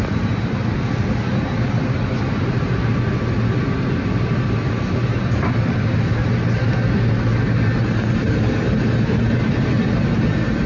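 Steady low hum of an Airbus A320neo cabin on the ground, the air-conditioning and ventilation running in the boarding cabin.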